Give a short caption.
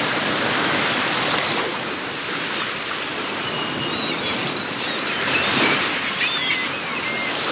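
Sea surf washing steadily.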